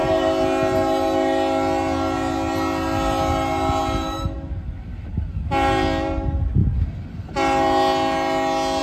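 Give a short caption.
Train air horn, several notes sounding together, blowing the grade-crossing signal as the train nears a road crossing.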